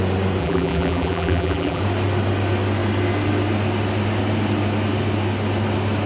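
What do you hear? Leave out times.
Hurco TM6 CNC turning center's spindle running steadily at its maximum 6000 RPM, a constant machine hum.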